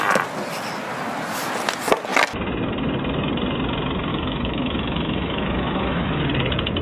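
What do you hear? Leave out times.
BMX tyres rolling on a concrete bowl, a hum that rises and falls in pitch as the rider speeds up and slows through the transitions.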